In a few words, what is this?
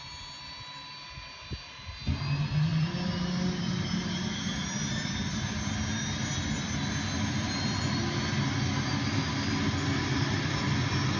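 helicopter engine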